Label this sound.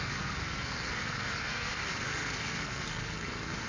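engine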